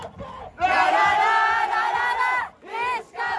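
Football supporters chanting in unison: a thump at the start, then one long held call about half a second in, followed by two short shouted calls.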